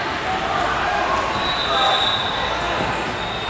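Steady babble of many voices echoing in a large tournament hall, with a few dull thuds of bodies and feet on the wrestling mats.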